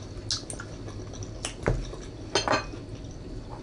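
A handful of light clicks and taps of forks against plastic bento trays while eating, the sharpest pair a little under three seconds in.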